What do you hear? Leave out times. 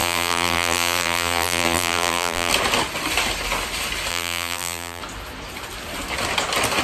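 A large plastic bag of vermiculite rustling as hands dig in and scoop the dry granules out.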